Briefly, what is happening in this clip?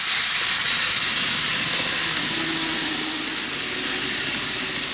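N-gauge model trains running on a curved loop of track, a steady hissing rush of wheels on rail and small motors.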